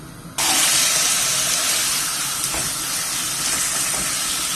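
Chicken strips in a soy-sauce and oil marinade sizzling steadily over high heat in a hot pan. The sizzle starts suddenly about half a second in.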